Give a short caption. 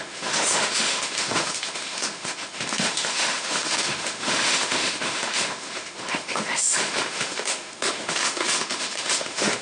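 Plastic packaging being crinkled and unwrapped by hand, a steady run of irregular crackles and clicks.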